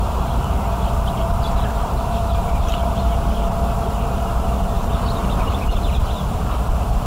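Canada goose goslings peeping in short, faint, high notes scattered irregularly, over a steady low rumble.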